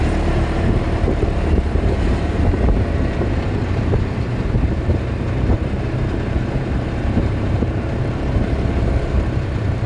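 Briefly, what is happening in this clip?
Quad bike (ATV) engines running steadily as the bikes ride along a road, with a heavy low rumble.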